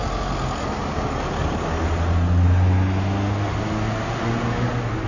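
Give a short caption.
Street traffic with an articulated tram approaching along street track.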